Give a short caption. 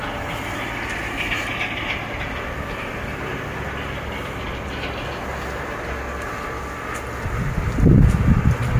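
A low, steady mechanical hum.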